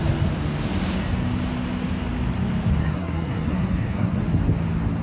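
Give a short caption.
Steady city road traffic: a continuous low rumble of vehicles passing on a wide street, with faint engine hum.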